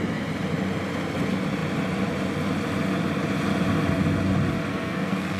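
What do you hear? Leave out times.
Kubota combine harvester's diesel engine running steadily under load as it cuts and threshes rice, with the sound changing abruptly a few times where shots are cut together.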